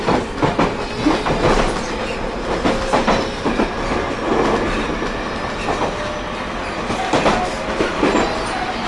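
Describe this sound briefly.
Tobu 30000 series electric train running between stations, heard from inside the car: a steady rolling rumble of wheels on rail.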